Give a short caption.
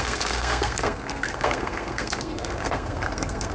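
Thin clear plastic bag crinkling and rustling in irregular bursts as it is handled and pulled out from under food on a plate.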